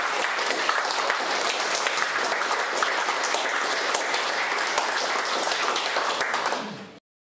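Audience applauding, a dense, steady clapping that cuts off suddenly about six and a half seconds in.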